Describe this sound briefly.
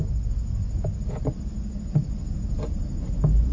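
Scattered light knocks and clicks as the plastic cover of a DCT470 dual-clutch transmission's mechatronic unit is worked loose by hand, over a steady low rumble. Faint steady high insect chirping runs underneath.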